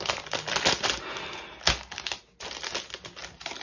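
Plastic packaging crinkling and rustling in a series of quick clicks as small items are handled, with one sharper tap a little under two seconds in.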